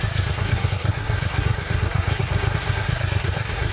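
Triumph Scrambler 1200 XE's 1200 cc parallel-twin engine idling steadily with a low, rapid pulse, on its stock exhaust. It cuts off abruptly at the very end as the engine is switched off.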